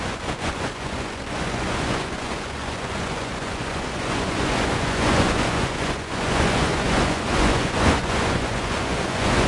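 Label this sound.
radio static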